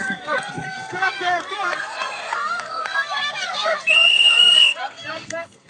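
Many children's and adults' voices call out and shout over one another. About three and a half seconds in comes a single steady whistle blast lasting about a second, the loudest sound here, typical of a referee's whistle.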